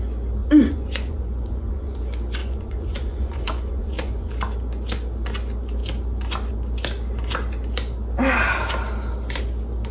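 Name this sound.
playing cards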